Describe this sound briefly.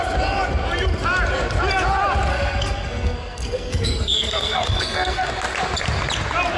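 Basketballs bouncing on a hardwood court, with players' shouts and calls in a large arena.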